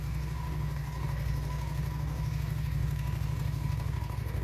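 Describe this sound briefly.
Honda VT750S's 745 cc V-twin engine idling steadily.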